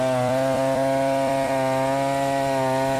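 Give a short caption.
Stihl 070 two-stroke chainsaw running at full throttle, ripping a log lengthwise.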